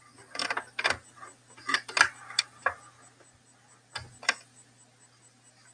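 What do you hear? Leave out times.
Irregular clicks and light knocks from equipment being handled, over a steady low hum.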